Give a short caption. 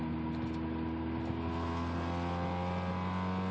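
1987 Mazda RX-7's naturally aspirated 13B two-rotor engine with headers and straight pipes, heard from inside the cabin while accelerating moderately through the gears. The engine note climbs steadily in pitch and drops briefly at three gear changes.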